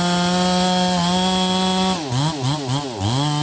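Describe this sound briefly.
Stihl-clone two-stroke chainsaw held at high revs.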